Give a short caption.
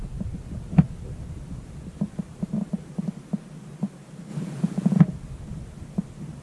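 Muffled thumps and knocks close to the microphone, over a low rumble, as the camera is handled and moved.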